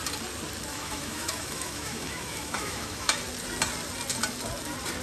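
Cubes of carrot cake (radish cake) sizzling in oil on a wide, flat pan. Metal tongs and a spatula clink and scrape against the pan several times as the cubes are turned, with the loudest clink a little past the middle.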